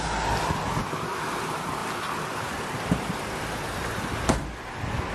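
Outdoor vehicle noise, a car or truck running nearby, with wind and handling rumble on a hand-carried camera's microphone. Two short clicks come about two and a half and four seconds in.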